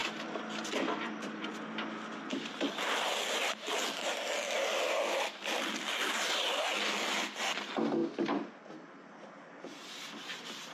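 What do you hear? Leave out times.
Gloved hand rubbing a rag over a cured fiberglass panel, wiping it down with styrene.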